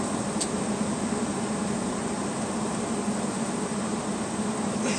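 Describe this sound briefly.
Steady cabin drone of a Boeing 757-232 taxiing: the engines at idle under the hiss of the cabin air.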